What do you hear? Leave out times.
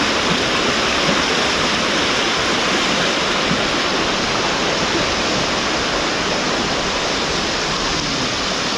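Waterfall water rushing, a steady hiss.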